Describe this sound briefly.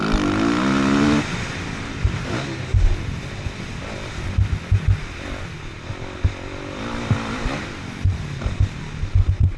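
Onboard sound of a Kawasaki KX450F four-stroke single-cylinder motocross engine racing: revving up and down through the throttle in repeated surges.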